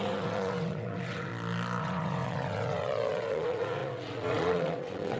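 Off-road race buggy's engine held at high revs, a steady drone that sags slightly in pitch, then changes and becomes uneven about four and a half seconds in.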